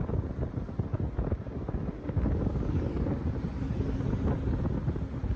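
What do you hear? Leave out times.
Wind rushing and buffeting against the microphone at the open window of a moving car, gusting unevenly and loudest in the low end.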